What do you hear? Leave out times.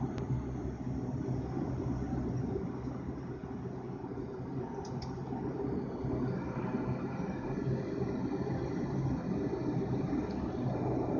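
Bombardier Q400's Pratt & Whitney PW150A turboprops and propellers heard from the cabin during the landing roll.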